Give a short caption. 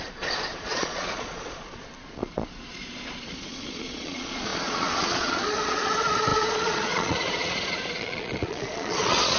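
Electric motor and gear whine of a radio-controlled scale crawler truck driving through snow.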